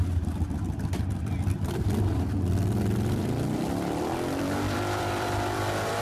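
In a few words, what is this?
motorcycle engine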